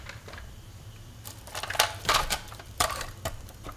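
Handling noises from a toy truck being picked up out of a wicker basket: a few separate clicks and knocks of the toy's plastic and metal body against the basket and hands.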